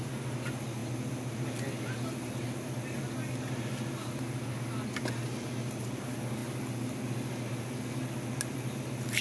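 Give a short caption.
Steady low hum of convenience-store equipment, with occasional faint clicks and clatters.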